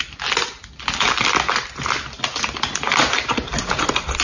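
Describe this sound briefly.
Thin plastic bag crinkling and rustling irregularly as it is handled and squeezed in the hands.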